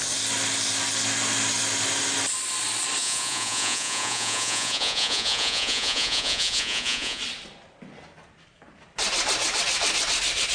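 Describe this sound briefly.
Abrasive sanding of a knife handle, a dense scratching hiss of fast, even strokes, heard in a series of short clips that cut in and out.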